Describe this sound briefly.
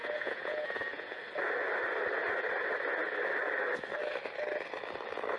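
CB radio receiver on the 11-metre band hissing with open-squelch static through its speaker, with faint, unreadable signals in the noise.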